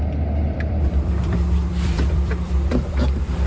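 Rear-mounted diesel engine of a double-decker coach idling with a steady low rumble and hum, heard from the coach's stairwell with the door open.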